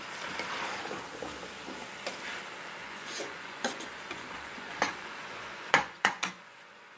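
Metal spoon stirring and scraping diced carrots and potatoes in a stainless steel pot, with sharp clinks of the spoon against the pot, several close together near the end.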